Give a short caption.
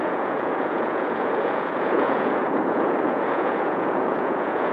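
Airflow rushing over the microphone of a camera on an RC glider in flight.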